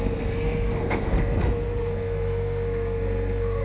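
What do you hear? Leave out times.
JCB 3DX backhoe loader's diesel engine running under load, heard from inside the cab, with a steady whine and a few light knocks as the backhoe digs.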